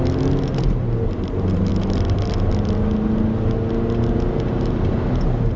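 2012 Mazda3 Skyactiv's 2.0-litre four-cylinder engine and tyre noise heard from inside the cabin while driving, the engine note rising slowly a couple of times as the car pulls.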